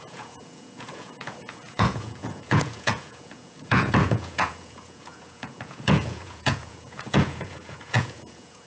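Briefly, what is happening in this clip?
Handling noise from a burlap and deco mesh wreath being handled and adjusted on a tabletop cutting mat: irregular knocks and thumps.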